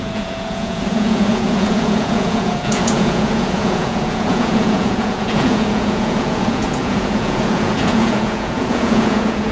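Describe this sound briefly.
Running sound of a Shin-Keisei 8900-series electric train with a Mitsubishi IGBT inverter.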